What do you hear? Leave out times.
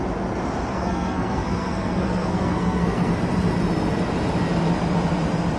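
Street traffic: a steady din of road vehicles.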